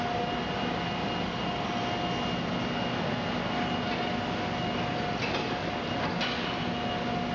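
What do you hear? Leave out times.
Mud Hog 10 cu ft paddle mixer running steadily while tipped to discharge epoxy polymer concrete.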